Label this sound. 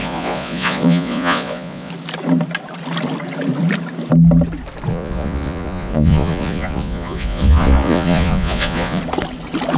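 canoe paddle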